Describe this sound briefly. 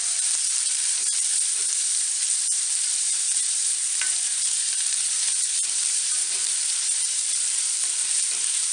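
Sliced onions steadily sizzling as they fry in an iron kadai, turned over with a wooden spatula that scrapes against the pan now and then.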